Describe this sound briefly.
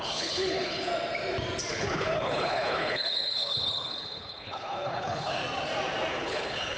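A basketball bouncing on a hardwood gym floor during play, with voices and shouts echoing around the large hall.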